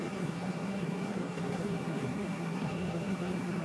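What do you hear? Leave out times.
Combine harvester running steadily while it harvests soybeans, heard from inside the cab: a constant low drone with a few faint, steady whining tones above it.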